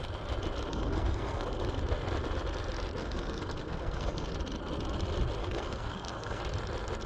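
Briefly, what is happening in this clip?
Riding noise of a Segway Ninebot ES4 electric scooter on a city street: a steady rumble of its wheels on the road surface under a hiss of moving air and traffic.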